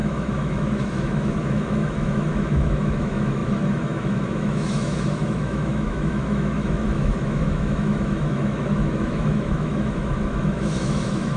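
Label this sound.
engine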